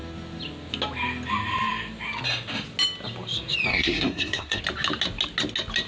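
Metal spoon beating raw eggs in a ceramic bowl. A sharp tap comes about two and a half seconds in as a second egg is added, then a quick run of spoon clinks against the bowl, about four or five a second.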